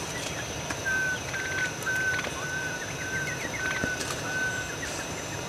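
A series of about eight short whistles on one pitch, about two a second, then a rising whistle near the end, over a steady high insect drone.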